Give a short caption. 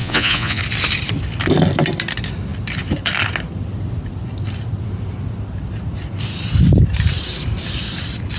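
Aerosol spray adhesive being sprayed onto the back of a sheet of sandpaper.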